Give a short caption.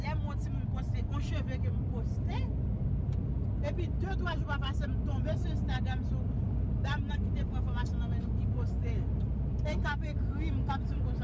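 Steady low rumble of a car driving, heard from inside the cabin, with people's voices talking over it.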